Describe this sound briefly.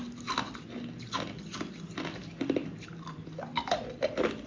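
Clear ice cubes being bitten and chewed: a rapid, uneven run of sharp cracks and crunches.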